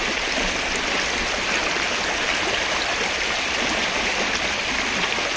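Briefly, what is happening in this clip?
Steady rain falling on a lake's open water, an even hiss with no single drops standing out.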